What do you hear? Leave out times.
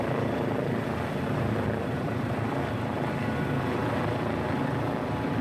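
Twin-turbine Eurocopter EC135 helicopter taking off and climbing overhead, its main rotor and ducted Fenestron tail rotor running at take-off power. The sound holds loud and steady throughout.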